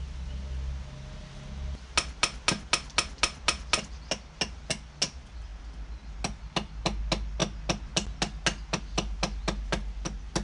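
Knife blade chopping into the side of an upright wooden branch to cut a notch: rapid, evenly spaced strikes about five a second, in two runs with a short pause between, over a steady low hum.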